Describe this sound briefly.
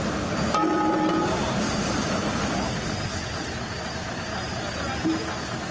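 Heavy diesel equipment running steadily: the engines of a Kobelco SK200 excavator and a Fuso self-loader truck with its bed tilted for loading.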